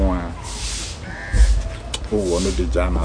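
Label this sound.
man speaking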